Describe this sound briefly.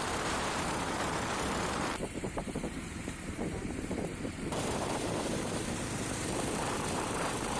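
Bajaj Pulsar 220F's single-cylinder engine running under way, mixed with heavy wind rush over the microphone.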